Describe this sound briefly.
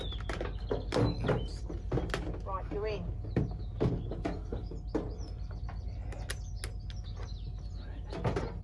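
Knocks, bumps and scrapes of a washing machine being manhandled across a narrowboat's bow deck and through its front doors.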